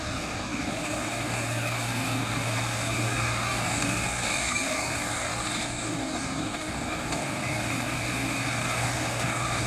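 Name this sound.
backhoe loader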